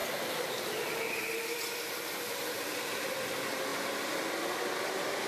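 Go-karts lapping an indoor track, their motors running as a steady wash of noise with pitched tones that slide up and down as they speed up and slow down.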